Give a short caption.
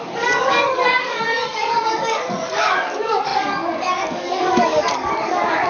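Classroom chatter.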